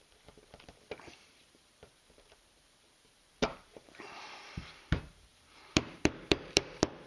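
Handling of a 1911 pistol and a small screwdriver: a few scattered sharp clicks and some softer handling noise, then a quick run of about seven sharp metallic clicks and taps in the last two seconds.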